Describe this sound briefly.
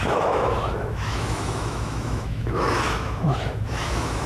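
A man breathing hard from exertion during a core exercise.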